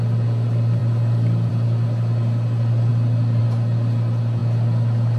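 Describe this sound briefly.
A steady low hum with a faint hiss behind it, unchanging in pitch and level.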